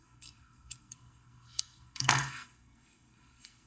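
Scissors snipping felt in a few small, sparse clicks, with one louder brief thump about two seconds in as the felt is handled.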